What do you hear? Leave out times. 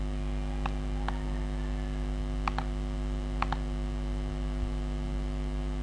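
Steady electrical mains hum picked up on the recording.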